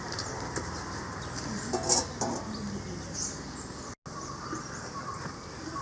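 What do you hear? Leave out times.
Metal oven door and roasting tray clattering and scraping against brick as the tray is pulled out of a wood-fired oven.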